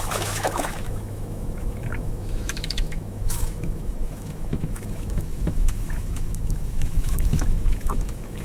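Spinning reel being wound and clicking as a fish is played on a bent rod and brought aboard a small boat, over a steady low hum from the boat.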